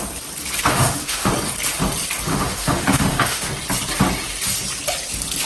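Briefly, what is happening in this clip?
Kitchen tap running into a stainless-steel sink over fruit being rinsed, water splashing as the fruit is rubbed under the stream, with frequent knocks and clatter of fruit against the sink.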